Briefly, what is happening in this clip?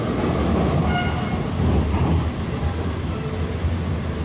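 Steady low rumble of a passenger train running along the track, heard from inside the carriage.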